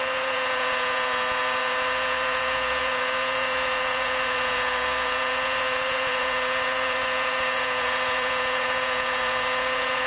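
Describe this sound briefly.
A 600-size nitro RC helicopter's glow engine running in flight, a loud, steady, high-pitched whine.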